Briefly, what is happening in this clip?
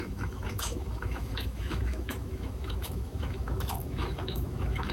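A person chewing a mouthful of burger with cheese curds: faint, irregular mouth clicks and soft crunching.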